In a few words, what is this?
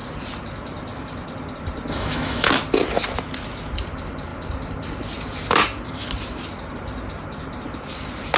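clicks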